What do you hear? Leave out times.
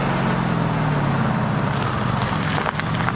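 Mercedes-AMG GT S's twin-turbo V8 approaching on a wet road, with steady tyre hiss on the wet surface.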